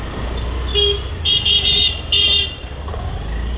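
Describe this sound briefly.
Ride on a Honda Activa 125 scooter in traffic: a steady low rumble.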